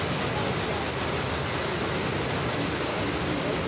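Heavy rain pouring down in a steady, dense hiss.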